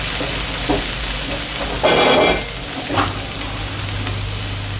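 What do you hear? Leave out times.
Egg-soaked bread frying on a flat griddle pan, a steady soft sizzle.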